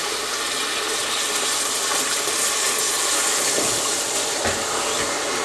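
Water poured from a glass into hot caramelized sugar in a pot, giving a steady hiss and sizzle as it dissolves the caramel.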